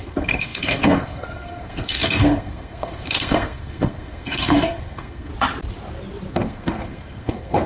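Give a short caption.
Socket ratchet wrench clicking in short, irregular strokes as it tightens the bolt holding a steel blade to a vegetable slicer's aluminium disc.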